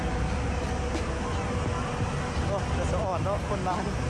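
Busy city road traffic heard from above: a steady low rumble of car and taxi engines and tyres. A voice is heard briefly near the end.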